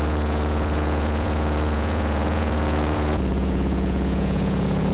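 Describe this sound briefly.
Float plane's engine and propeller droning steadily, heard from inside the cabin.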